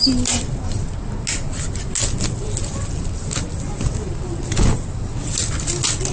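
A cardboard box wrapped in plastic film and packing tape being handled and turned: scattered taps, clicks and crinkles, with a sharper knock about four and a half seconds in.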